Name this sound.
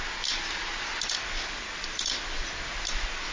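computer mouse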